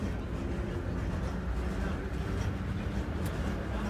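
Vintage New York City subway train, heard from the open doorway between its cars: a loud, steady low rumble of the running train with a faint hum over it.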